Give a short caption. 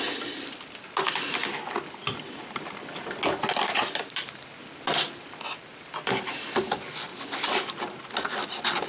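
Handling noise inside a small plastic ammo-can battery box: an uneven run of clicks, knocks and rattles with rustling between them, as wire connectors are pulled off and the USB and cigarette-lighter sockets are worked loose and lifted out.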